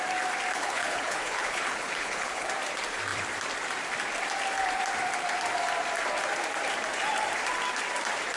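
Audience applauding steadily: dense, even clapping from a large crowd.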